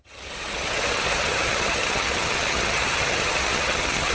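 MacBook Pro 13 (M2) cooling fan running under a combined Cinebench R23 and 3DMark Wild Life load: a steady rushing air noise with faint thin high tones on top. It comes in after a brief dropout at the very start and builds over the first second.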